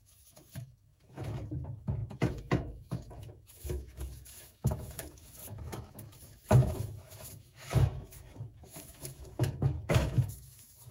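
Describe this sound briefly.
Concrete counterweight being worked loose and lifted out of the front of a Hotpoint washing machine: irregular knocks, thuds and scrapes of concrete against the machine's tub and cabinet.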